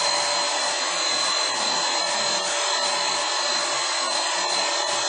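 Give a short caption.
Handheld paint spray gun and its air supply running steadily: an even blower-like whoosh with a steady high whine and a lower hum on top.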